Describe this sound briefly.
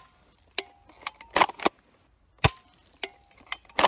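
Bug-A-Salt salt gun being worked: about ten sharp clicks and snaps, some in quick pairs, as it is pumped, its safety clicked and the trigger fired.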